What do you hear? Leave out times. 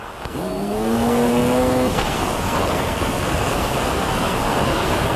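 Steady rush of air over the onboard camera of an RC model glider in flight.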